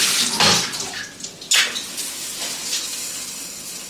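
Kitchen tap running briefly and turned off within the first second or so, then a single sharp clack of kitchenware near two seconds in, and quiet after.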